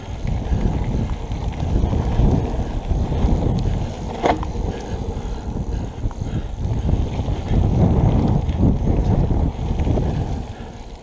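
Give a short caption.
Mountain bike rolling fast down a dirt single track, with wind buffeting the action camera's microphone and the knobby tyres running over the ground.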